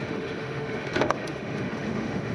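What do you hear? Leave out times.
Small Yamaha outboard motor running steadily at trolling speed.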